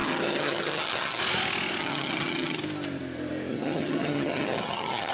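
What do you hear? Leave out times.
Enduro dirt bike engine running, its pitch rising and falling, with people's voices mixed in.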